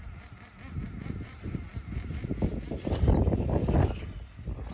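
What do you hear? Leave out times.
Wind buffeting the microphone in gusts, over the sound of a 1/8-scale RC off-road buggy running on a dirt track.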